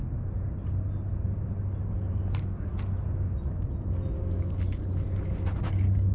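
Low steady wind rumble on the microphone, with rustling and a series of sharp clicks as bankside reeds are handled, mostly in the second half.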